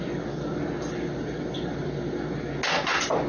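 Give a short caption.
Metal bench scraper chopping down through sticks of butter onto a cutting board.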